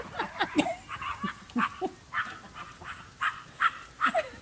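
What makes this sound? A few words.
puppy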